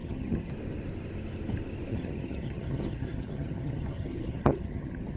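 Steady wind and water noise around a small open fishing boat, with one sharp knock about three-quarters of the way through.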